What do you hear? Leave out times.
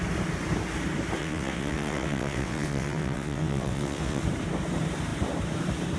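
Fishing boat under way: its engine drones steadily while water rushes past the hull and wind buffets the microphone.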